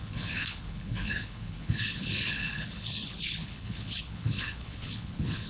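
Hands pressing and kneading a crumbly ground-almond and butter dough on a plate: faint, irregular rustling and squishing.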